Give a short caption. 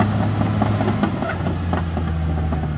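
Caterpillar D6R XL bulldozer's diesel engine working under load, its pitch rising and falling several times as the revs go up and down, with scattered metallic clanks.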